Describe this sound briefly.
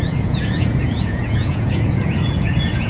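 Dense chorus of many birds calling.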